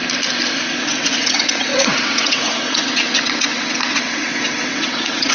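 Aluminium foil crinkling in many short crackles as it is pressed and folded over a circuit board to mask it, over the steady hum of a hot air rework station's fan.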